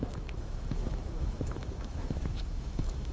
Skov, Tårngade, Struer, Denmark - Dry leaves on Tårngade, Struer (left side of street) 1 of 2
Start: Søndergade/Tårngade
End: Tårngade/Ringgade